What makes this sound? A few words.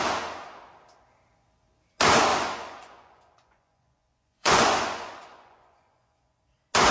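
pistol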